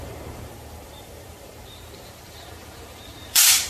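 A spring-powered air-cocking toy pistol fires once, about three and a half seconds in: a single sharp pop as the spring piston slams forward and launches a tsuzumi (drum-shaped) pellet.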